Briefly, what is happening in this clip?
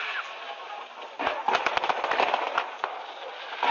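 Fireworks going off from a tower.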